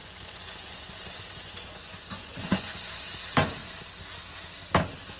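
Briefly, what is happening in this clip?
Meatballs sizzling in hot oil in a nonstick frying pan, a steady hiss broken by frequent taps and scrapes of a metal utensil turning them against the pan.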